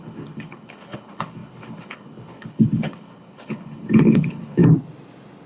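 Handling noise on a handheld microphone: faint rustling and a few short thumps about two and a half, four and four and a half seconds in, as the mic is moved and adjusted while its signal goes in and out.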